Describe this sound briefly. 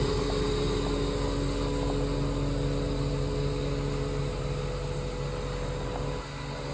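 Diesel engine of an Iveco Stralis garbage truck running steadily at idle.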